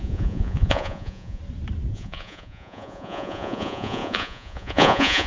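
Skateboard wheels rolling over paving with a few light clacks, then one loud smack about five seconds in as the skater comes down from a jump over a set of steps and slams.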